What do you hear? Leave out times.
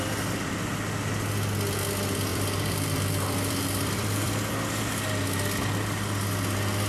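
Diesel engines of working hydraulic excavators, a Komatsu 290 and a Daewoo, running steadily under load with a strong low hum.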